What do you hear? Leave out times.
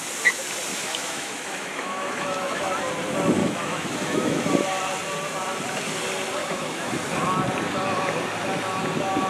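Indistinct voices of people talking, with no clear words, over a steady hiss of wind and spraying water jets.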